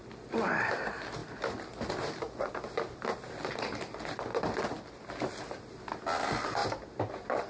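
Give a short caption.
Cardboard toy box and packaging being handled: rustling and scraping in short stretches.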